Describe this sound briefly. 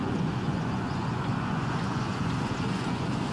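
Steady engine noise from an Airbus A321 taxiing at low power, mixed with the airport fire trucks running their water cannons.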